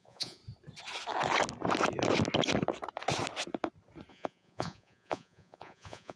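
Rubbing and rustling of hands on a phone's microphone as the phone is taken off its mount and carried, loudest for a couple of seconds, then scattered light clicks and taps.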